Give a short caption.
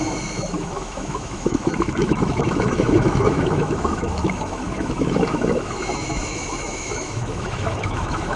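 Scuba regulator breathing heard underwater.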